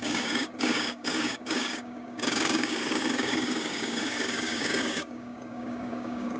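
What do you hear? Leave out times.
Wood lathe turning a large wooden blank while a hand-held chisel scrapes and cuts it: a continuous rough shaving noise over the lathe's steady hum.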